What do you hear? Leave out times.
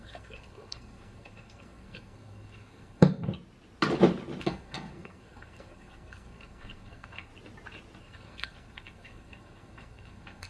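A person chewing birria tacos close to the microphone, with soft wet mouth sounds and small crunches of fried tortilla.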